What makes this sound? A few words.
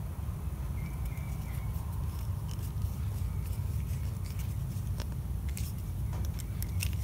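screw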